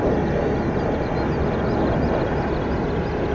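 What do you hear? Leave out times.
Airbus A330-300 airliner passing overhead in a banking turn on approach, its twin jet engines a steady noise.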